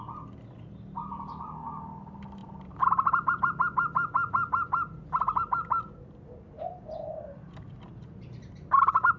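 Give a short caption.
Zebra dove (perkutut) singing: repeated bouts of rapid staccato coos strung into a quick trill at a steady pitch, several bursts with short pauses between them.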